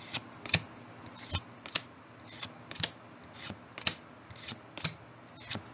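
Pokémon trading cards slid one at a time from the front to the back of a hand-held stack, each card making a short flick, about two a second.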